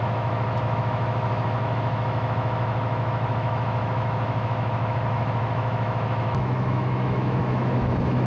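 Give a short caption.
A heavy vehicle's engine running steadily with a deep, even hum.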